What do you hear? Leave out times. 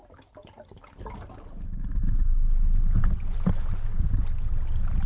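Muffled water sloshing and bubbling around a camera at and below the water surface.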